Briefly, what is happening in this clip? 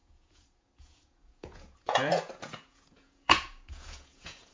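Handling noises at a table: light scattered clicks and rustles.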